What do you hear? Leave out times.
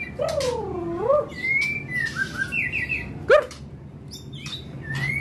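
Caged songbirds singing together, white-rumped shamas (murai batu) among them, in quick whistled phrases.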